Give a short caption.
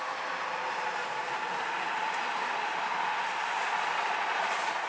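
A Transilien train passing: a BB 17000 electric locomotive with RIB stainless-steel coaches.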